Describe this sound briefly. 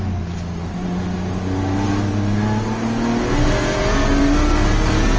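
A BMW race car's engine heard from inside the cabin at high revs on track.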